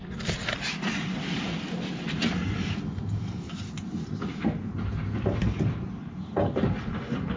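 A dry sump oil pump being handled against an engine block, giving several light knocks and clicks of metal on metal, over a steady low hum.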